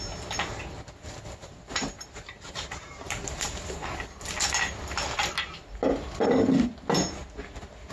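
Cast-iron cylinder head being handled and set down onto a small-block Chevy block over the head gasket: scattered metal clicks and scrapes, then three heavier knocks about six to seven seconds in as the head is set on the block.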